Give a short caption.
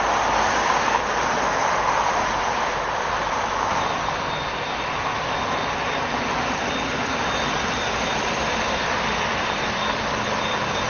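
Airbus A380-861's four Engine Alliance GP7200 turbofan engines running as the airliner rolls along the runway and taxis past.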